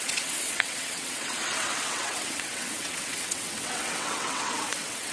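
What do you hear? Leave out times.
Campfire crackling, with the steady hiss of food sizzling in a pan on the embers and scattered sharp pops from the burning wood.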